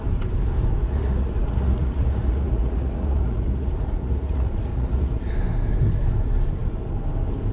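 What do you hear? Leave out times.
Wind rushing over the microphone of a GoPro on a moving bicycle, a steady low rumble.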